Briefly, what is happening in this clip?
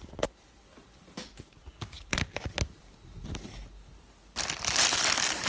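A plastic mailer bag being handled and torn open.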